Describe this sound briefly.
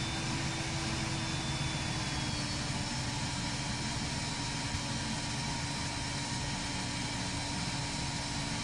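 Drill press motor running steadily under load as a large bit bores through a clamped steel bar.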